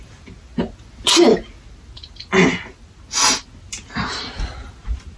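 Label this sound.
sneeze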